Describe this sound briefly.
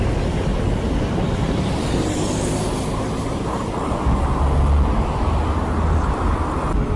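Heavy street traffic.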